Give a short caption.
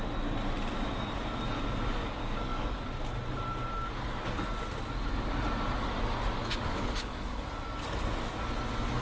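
Tadano GT550E truck crane's Nissan Diesel PF6TB six-cylinder diesel engine running under way, heard from inside the closed cab, its pitch rising and falling with throttle as the crane is driven.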